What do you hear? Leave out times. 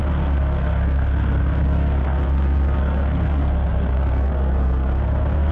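McCormick-Deering W-4 tractor's 2.5-litre four-cylinder paraffin engine running steadily under load while pulling a plough.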